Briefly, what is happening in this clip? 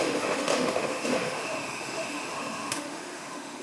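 Electric hand mixer running in a bowl of thick cake batter, mixing in cocoa powder.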